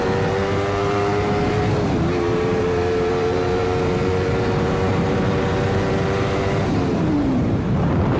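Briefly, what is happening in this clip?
Sport motorcycle accelerating hard.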